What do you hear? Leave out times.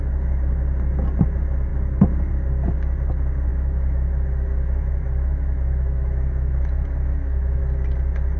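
Light clicks and knocks as an aluminium oil-bath hub cap and its air-line fitting are handled against a trailer wheel hub.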